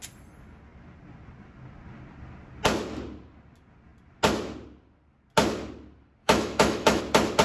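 Pistol fired at an indoor range: three single shots spaced a second or more apart, then a rapid string of seven shots at about three a second. Each shot echoes briefly off the range walls.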